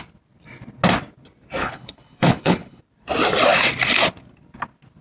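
Thin plastic water bottle being crinkled and crushed in the hands: a few sharp crackles, then about a second of continuous crackling.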